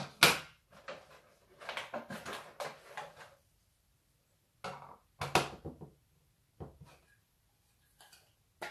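Hard plastic parts of a figure display stand and its packaging handled on a tabletop: a series of sharp clicks and knocks, the loudest about half a second in, with a stretch of rustling between them.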